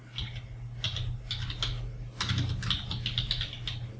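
Typing on a computer keyboard: a quick run of key clicks, densest about halfway through, over a low steady hum.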